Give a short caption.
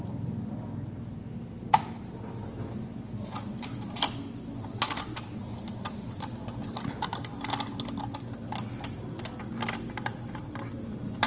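Irregular small clicks and taps of a CPU socket being handled on an X99 motherboard: the LGA 2011-3 socket's metal retention levers and load plate are unlatched and lifted and its plastic cover comes off.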